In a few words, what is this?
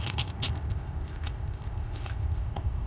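action figure handling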